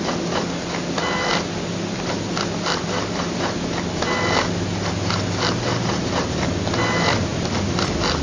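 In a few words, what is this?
flash zoom motor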